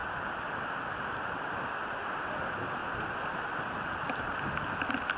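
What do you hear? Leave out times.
Steady hiss of heavy rain and water under a bicycle rolling along a flooded street.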